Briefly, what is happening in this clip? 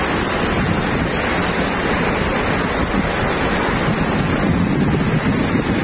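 Steady, unbroken rushing of a waterfall's falling water.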